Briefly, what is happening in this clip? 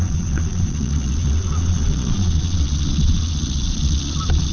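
Steady high-pitched chorus of insects over a low rumble of wind on the microphone, with a few faint clicks.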